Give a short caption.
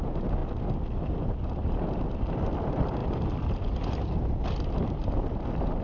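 Mountain bike descending a gravel track: tyres rolling over loose stones and wind buffeting the handlebar-mounted microphone, a loud steady rumble.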